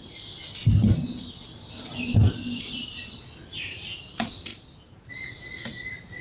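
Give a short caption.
Scattered metal clinks and knocks of hand tools and steel injector pipes as a diesel injection pump's fuel lines are taken off. Behind them, birds chirp steadily in repeated short runs of calls.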